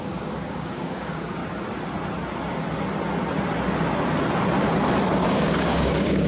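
A distant engine's steady drone with a low hum, growing louder over a couple of seconds about halfway through and then holding.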